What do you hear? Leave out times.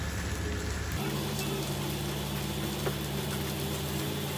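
Thin slices of beef sizzling on a paper-lined electric grill, a steady crackling hiss.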